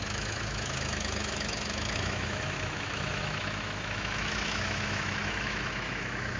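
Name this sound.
backhoe loader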